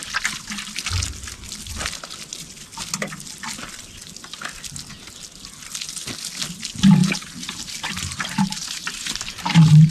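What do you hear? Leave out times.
Water pouring and splashing for about the first two-thirds.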